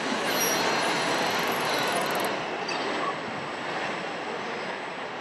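Steady, dense noisy din of a busy indoor hall, with model construction machines working on a dirt layout and spectators around it.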